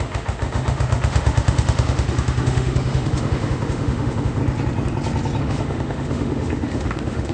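A small engine running steadily with a rapid, even chugging; its hum grows louder about half a second in.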